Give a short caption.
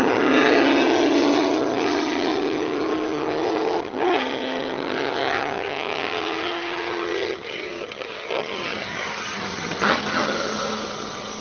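High-revving racing motorcycle engines accelerating past, the note climbing and dropping again and again as they change gear, with a few sharp cracks.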